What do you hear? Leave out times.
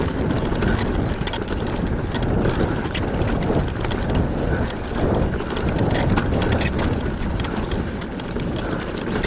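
Mountain bike riding over a rough gravel macadam road: tyres crunching on loose stones and the bike rattling with constant small clicks and knocks.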